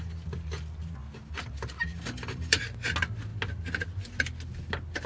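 Metal clinks and taps as a metal bracket is slid and fitted against a car's underbody, with a cluster of sharper knocks around the middle, over a low steady hum.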